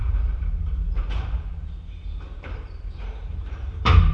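Squash rally: a squash ball struck by rackets and smacking off the court walls, with players' footsteps on the wooden floor, as several sharp knocks. The loudest is a hard smack near the end that rings briefly.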